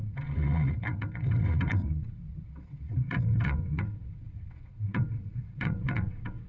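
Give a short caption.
Wind and water noise aboard a sailboat under sail.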